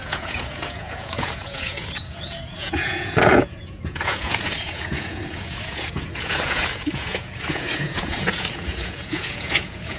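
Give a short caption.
Cucumber vines and leaves rustling as they are handled and pushed aside during harvesting.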